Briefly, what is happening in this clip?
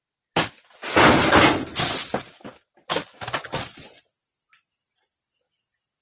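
Work with a dodos palm-harvesting chisel at the base of an oil palm.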